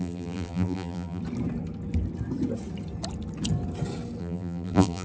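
Low rumbling noise aboard a small boat with water moving in the livewell around a black sea bass, broken by light handling clicks and one sharp knock about five seconds in.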